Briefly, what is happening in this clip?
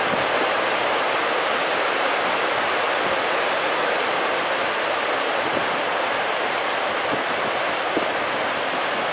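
Surf breaking on the shore, an unbroken, even rush of water.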